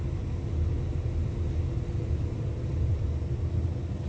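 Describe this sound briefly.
LVS-97K tram running along its track, heard from inside the passenger cabin: a steady low rumble with a faint steady hum.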